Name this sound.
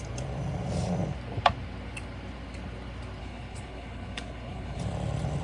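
breathing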